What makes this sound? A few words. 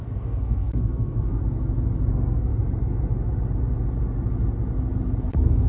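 car interior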